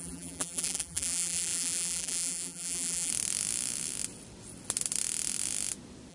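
High-voltage static discharge crackling and hissing between a charged fingertip and an LED's wire lead: a quick run of sharp snaps, then a steady hiss for about three seconds. It breaks off, then comes back with a couple more snaps and about a second of hiss.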